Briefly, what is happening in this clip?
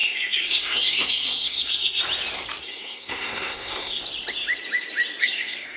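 Small birds chirping and trilling in quick repeated phrases.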